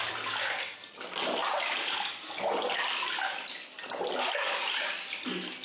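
Bathwater splashing and sloshing in a plastic baby bathtub as an adult's hand washes a baby, in irregular swells with small splashy ticks, fading near the end.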